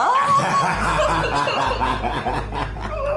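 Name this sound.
laughter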